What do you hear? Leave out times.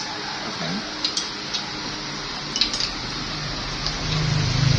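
Scattered light clicks of chopsticks against plates and bowls while people eat.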